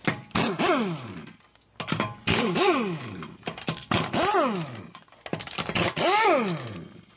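Impact wrench backing off wheel lug nuts: four short runs about two seconds apart, each ending in a falling whine as the wrench spins down.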